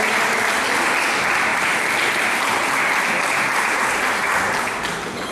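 Audience applauding steadily, dying away over the last second or so.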